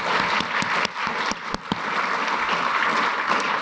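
Audience applause: a steady patter of many hands clapping, with a few sharper single claps standing out close by.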